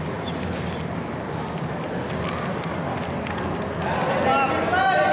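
Steady gym background noise, then raised voices shouting from about four seconds in, with drawn-out, held calls.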